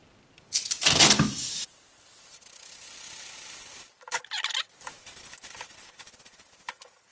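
Small clothes iron pressed and slid over wet transfer paper on a copper circuit board, ironing on a toner transfer: a loud rubbing hiss about half a second in, a fainter steady hiss, then scattered clicks and scrapes of the iron.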